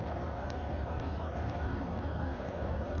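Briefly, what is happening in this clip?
GE C44AC (AC4400CW) diesel-electric locomotives' 16-cylinder engines running with a steady low drone as they move a coal train through unloading.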